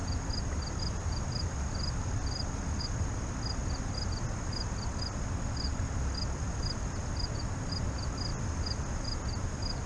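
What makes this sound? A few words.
cricket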